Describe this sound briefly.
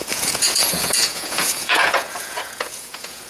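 Metal parts of a Brunswick A2 pinsetter's turret being handled, giving a handful of separate sharp metallic clinks and knocks.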